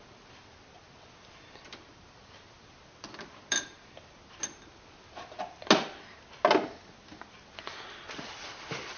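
Sparse clicks and knocks as a metal basket of carburetor parts is set into a stainless ultrasonic cleaner tank and its plastic lid is put on. The strongest knocks come about two-thirds of the way through, with faint rapid ticking near the end. The cleaner is not yet running.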